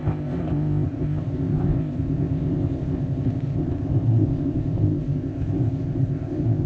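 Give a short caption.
Small motorboat's engine running at a steady speed while under way, with water rushing past the hull.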